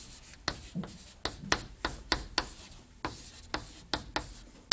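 Chalk writing on a chalkboard: a string of short, sharp taps and scrapes, irregularly spaced at about three a second.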